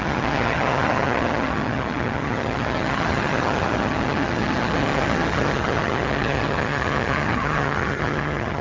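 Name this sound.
traffic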